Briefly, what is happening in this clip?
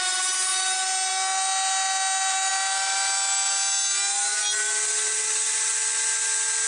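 Router in a router table running with a steady high whine while a board is fed along the fence to cut the groove for a box bottom.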